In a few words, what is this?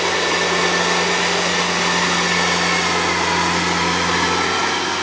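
combine harvester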